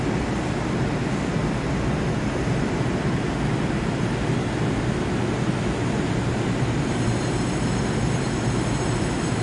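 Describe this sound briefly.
Steady low hum of a TRA EMU800-series electric commuter train standing at the platform with its onboard equipment running.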